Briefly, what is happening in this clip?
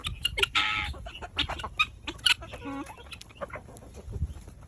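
A flock of chickens clucking while they peck at feed.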